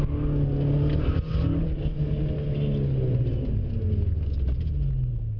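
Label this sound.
car engine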